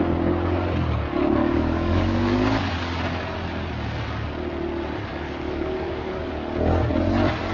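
A Honda 400EX quad's single-cylinder four-stroke engine pulling under load, its pitch rising and falling as the throttle is opened and eased, with a louder surge about three-quarters of the way in. A steady rush of wind and trail noise runs under it.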